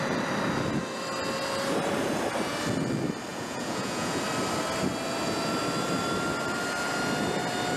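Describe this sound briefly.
Sur Ron electric dirt bike's motor whining at speed under a heavy rush of wind on the microphone.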